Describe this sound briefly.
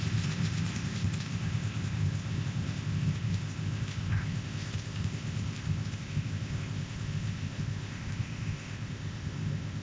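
Pumpkin slices sizzling in hot oil in a frying pan, a steady even sizzle with scattered small crackles, over a steady low hum.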